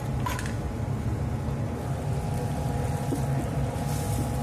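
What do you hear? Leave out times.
Noodles being stirred and turned in a metal wok, with a few light clicks of the utensil against the pan, over a steady low hum.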